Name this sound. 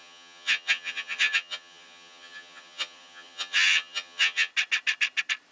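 clicks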